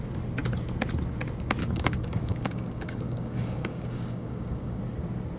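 Laptop keyboard being typed on: a quick, uneven run of key clicks in the first half, then only a stray keystroke or two over a low steady hum.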